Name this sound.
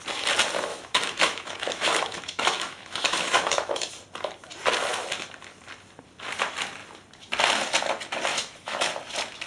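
plastic bag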